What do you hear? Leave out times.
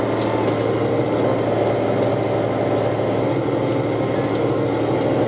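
Steady mechanical hum of a sardine fishing boat's engine and machinery running, with a few faint clicks over it.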